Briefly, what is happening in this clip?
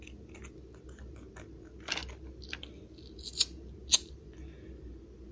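Small plastic toy figures and playset being handled: scattered light clicks and taps.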